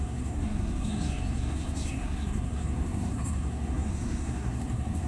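Steady low engine hum, with a few faint bird chirps above it.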